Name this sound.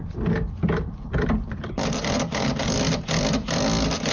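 power tool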